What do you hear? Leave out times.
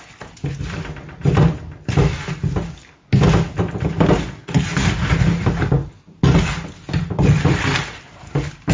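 A spoon stirs and tosses spice-coated raw chicken wings in a plastic bowl, making irregular knocks and scrapes against the bowl and wet squelches of the meat.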